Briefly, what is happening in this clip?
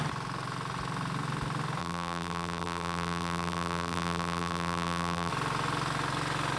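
Small engine of a two-wheel walk-behind hand tractor running steadily as it is driven through a flooded rice paddy on cage wheels.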